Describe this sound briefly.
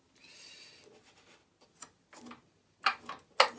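Tailstock of a Parkside benchtop wood lathe being wound in by hand and tightened against a piece of wood: quiet rubbing and scraping of metal on metal and wood.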